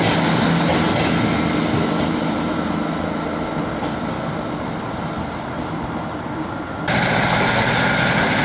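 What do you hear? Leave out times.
A Class 158 diesel multiple unit runs past with engine drone, a steady whine and wheel-on-rail noise, fading away as it draws off down the line.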